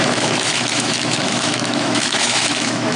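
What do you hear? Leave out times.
Sheet of deli paper crinkling and rustling as a hoagie is wrapped in it, over a steady low hum.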